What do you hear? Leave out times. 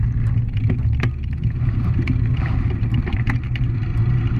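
Mountain bike rolling fast over a loose, rocky trail: a steady low rumble of tyre and wind noise on a bike-mounted camera, with frequent rattling clicks and knocks as the bike jolts over stones.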